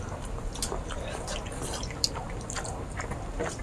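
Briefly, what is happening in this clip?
Two people chewing a meal of pork and rice: faint, irregular wet smacks and small mouth clicks.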